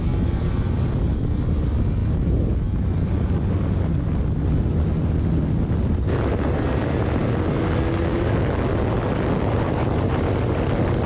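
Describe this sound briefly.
Sport motorcycle running flat out, its engine note half buried under a loud, steady rush of wind.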